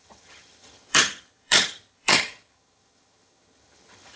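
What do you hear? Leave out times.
Steel hammer striking drift pins into the laminated timber keel and deadwood: two fast runs of rapid sharp blows.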